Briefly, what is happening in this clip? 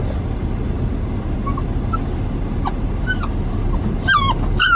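A dog whining inside a moving SUV's cabin over the vehicle's steady low driving rumble.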